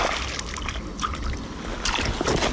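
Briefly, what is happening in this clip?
A hooked bass thrashing and splashing at the water's surface while it is played and reeled in to the shore, in a run of irregular splashes and sloshes. A faint steady hum sits under the first two-thirds.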